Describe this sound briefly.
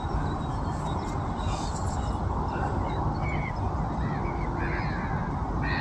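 Open-air ambience.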